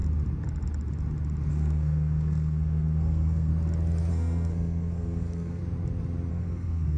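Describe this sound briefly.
A 9th-gen Honda Civic Si's 2.4-litre K24 four-cylinder heard from inside the cabin through a Yonaka 3-inch exhaust and catless downpipe: a steady low exhaust drone while cruising.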